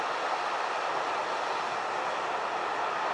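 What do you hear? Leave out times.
Container freight train's wagons rolling past, a steady noise of steel wheels running on the rails.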